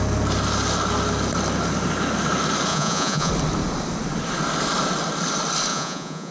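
Small waves washing up the shore right over a camera at the water's edge, swelling about every two seconds, with two sharp knocks about one and a half and three seconds in; the sound fades out near the end.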